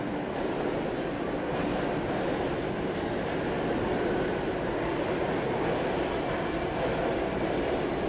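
Loud, steady rumbling noise that swells slightly in the first couple of seconds.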